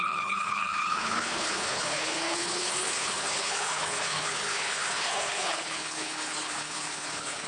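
Stripped-down drift car doing smoky donuts: a high tyre squeal at first fades about a second in into the rush of spinning rear tyres. Meanwhile the engine revs up and holds under wheelspin, then its pitch drops sharply about five and a half seconds in.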